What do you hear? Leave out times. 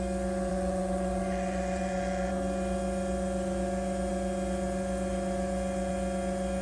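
A diesel generator running at a constant speed: an unchanging, steady drone with several fixed hum tones.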